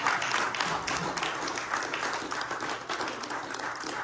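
Audience applauding, a dense patter of many hands clapping that eases off a little toward the end.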